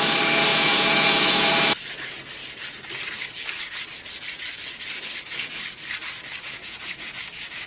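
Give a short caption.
Gas torch hissing as its flame plays on the steel blade.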